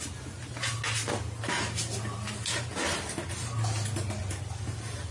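Scattered taps and knocks from sandal footsteps on a concrete floor and an LED par light fixture being handled and set down, about half a dozen in the first three seconds, the sharpest just under two seconds in. A low steady hum lies underneath.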